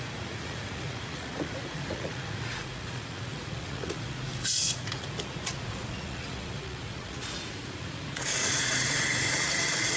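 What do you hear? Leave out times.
Electric coffee grinder grinding a cupping sample of beans.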